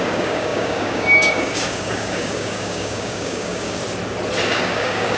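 Steady machinery noise of a seat-molding production line. A couple of sharp metallic knocks and a brief high squeal come about one and a half seconds in, and a short hissing rush follows near the end.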